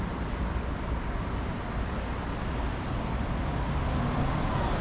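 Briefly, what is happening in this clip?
City street traffic noise.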